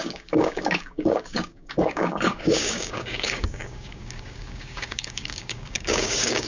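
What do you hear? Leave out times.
Close-miked eating of king crab: biting and chewing crab meat, with wet mouth sounds and many short, sharp crunches and clicks.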